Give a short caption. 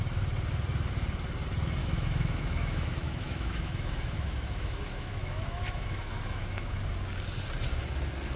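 Diesel engine of a semi-trailer truck running at low speed through a slow manoeuvre, a steady low rumble.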